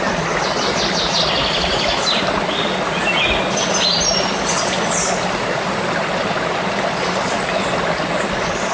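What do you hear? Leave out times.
Shallow stream running over low rock ledges in small cascades, a steady rush of water, with wild birds singing and calling over it.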